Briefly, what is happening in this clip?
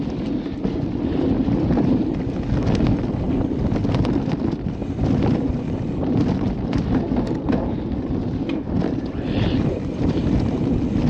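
Wind rushing over an action camera's microphone as a mountain bike rides fast on a dirt singletrack trail, with frequent knocks and rattles as the bike jolts over bumps.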